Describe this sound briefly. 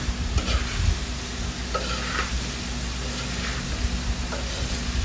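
A spatula stirs and scrapes diced pig offal around a wide metal pan over a low sizzle, in irregular strokes.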